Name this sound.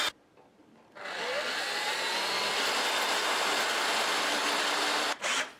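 drill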